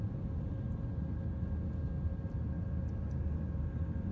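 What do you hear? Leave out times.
Airbus A319's IAE V2500 turbofan engines heard from inside the cabin as the airliner climbs out after takeoff: a loud, steady low rumble with a few steady tones over it.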